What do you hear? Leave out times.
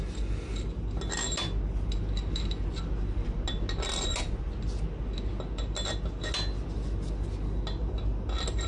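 New steel head bolts clinking against the aluminium cylinder head of a Volkswagen Polo 1.2 engine as they are set into their holes one by one by hand. There are a dozen or so short, sharp metallic clinks at irregular intervals, each with a brief ring.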